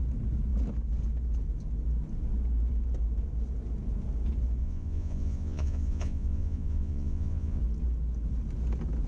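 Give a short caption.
Off-road vehicle driving along a sandy, rutted dirt wash.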